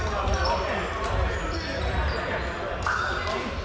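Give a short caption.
Indistinct voices of volleyball players talking and calling to each other in a large sports hall, with a volleyball bouncing on the wooden court floor now and then.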